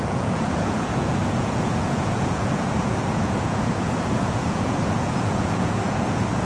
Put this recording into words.
ventilation shaft from an oil shale mine 70+ meters below